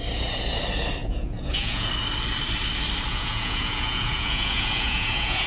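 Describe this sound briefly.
Children blowing air hard into stretchy balloon balls: long rushing exhalations pushed into the balloons, broken by short catch-breath pauses.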